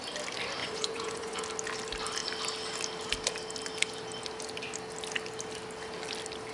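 Wooden spoon stirring thick chili of ground beef and chopped vegetables in a pot: a continuous stirring noise with many small clicks and taps. A faint steady hum sets in after about a second and a half.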